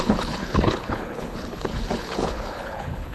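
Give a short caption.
Cube Stereo Hybrid 140 TM e-mountain bike riding fast down a rough dirt trail: continuous wind buffeting on the microphone and tyre rumble, with frequent knocks and rattles from the bike over bumps.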